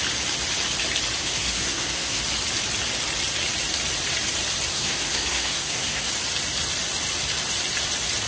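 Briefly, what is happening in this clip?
Heavy rain falling steadily, a dense unbroken hiss of drops, with water pouring off a roof edge and splashing down.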